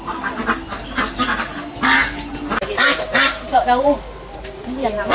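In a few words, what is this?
duck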